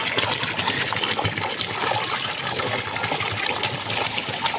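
Water in a hot-spring pool running and splashing steadily, with small sloshes as a person wades through it waist-deep.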